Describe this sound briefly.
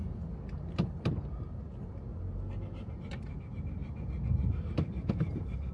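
Low, steady rumble of a car driving slowly, heard from inside the cabin, with a handful of sharp clicks and taps scattered through it.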